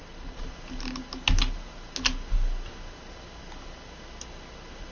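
A few sharp clicks from a computer mouse and keyboard on a desk, bunched together after about a second and again a little past two seconds, with two dull low thumps that are the loudest sounds.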